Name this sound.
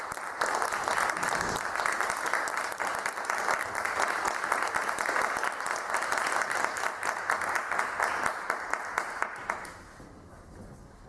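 applause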